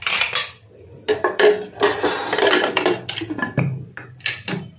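Pressure cooker lid being fitted and closed on the pot: a run of metal clanks, clicks and scraping as the lid goes on and is locked in place.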